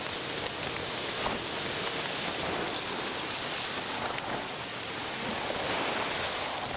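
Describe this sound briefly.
Steady rushing and splashing of water pouring into indoor salmon-farm tanks.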